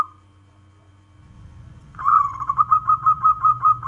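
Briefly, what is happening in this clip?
Zebra dove (local perkutut) cooing.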